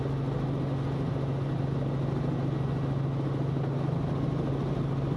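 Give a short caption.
Helicopter engine and rotor running on the ground, heard from inside the cabin as a steady drone.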